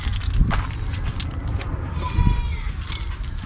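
Farm animals calling in the distance, faint short calls over a steady low rumble, with a few light clicks.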